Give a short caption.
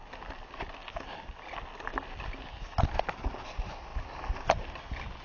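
Raleigh Ascent mountain bike clattering and rattling over a rough dirt track, its tyres crunching on loose grit.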